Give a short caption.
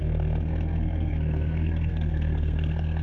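1967 Chevrolet Impala SS's 327 small-block V8 idling steadily, a deep, even exhaust note heard from under the rear of the car near the muffler.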